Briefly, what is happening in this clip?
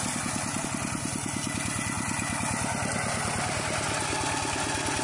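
Kubota walk-behind two-wheel tractor's single-cylinder diesel engine chugging steadily with even firing beats, under load as it pulls a plough through the soil.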